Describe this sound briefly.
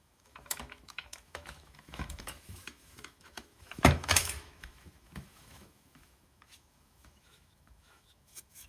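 Scattered knocks, clicks and rustles of a Hoover Junior upright vacuum cleaner being handled and tipped over on a woven rug, with its motor not running.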